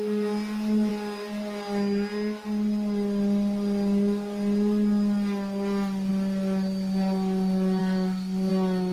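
Electric detail sander with a dust bag running continuously against pine tongue-and-groove ceiling boards: a steady buzzing motor hum whose pitch wavers slightly.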